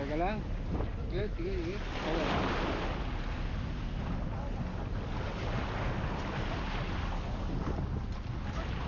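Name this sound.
wind and waves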